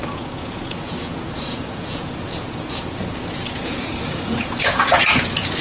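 GEM single-edge safety razor scraping through lather and stubble in short, faint strokes; about four and a half seconds in, a brief clatter of clicks and knocks as the razor is handled at the sink.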